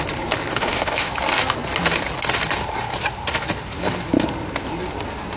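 Dry leaf litter and twigs rustling and crackling underfoot: a quick, irregular run of small crackles and snaps.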